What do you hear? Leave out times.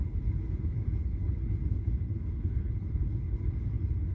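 Steady cabin noise inside a jet airliner descending on final approach: a constant low rumble of engines and airflow, with a steady high tone running over it.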